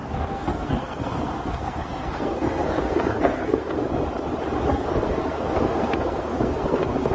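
Wind buffeting the microphone over a low, steady running rumble from the vehicle carrying the camera along the road.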